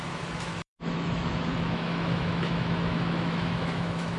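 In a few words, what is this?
mechanical hum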